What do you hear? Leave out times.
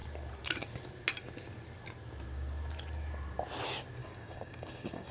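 Someone eating noodles from a ceramic bowl.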